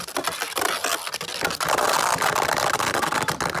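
A Beyblade Burst top ripped from its launcher, then spinning very fast on its plastic tip and scraping and rattling across the plastic stadium floor in a dense stream of tiny clicks, getting louder about halfway. The sound cuts off suddenly near the end as the top flies out of the stadium for a ring-out finish.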